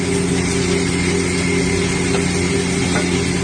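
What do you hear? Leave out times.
Chicken and peas frying in a pan: a steady sizzle over a low steady hum.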